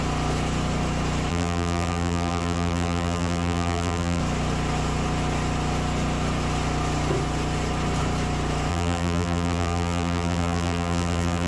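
Small engine of a firewood splitter running steadily at a constant speed, with one light knock about seven seconds in.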